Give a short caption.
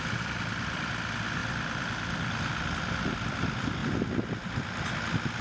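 Ford 7840 tractor's diesel engine running steadily under load as it pulls a reversible plough through stubble, with a few brief knocks along the way.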